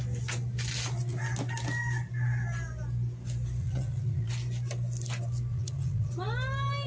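A chicken calling twice, a drawn-out falling call about one and a half seconds in and a louder, shorter arched call near the end, over a steady low hum and scattered faint clicks.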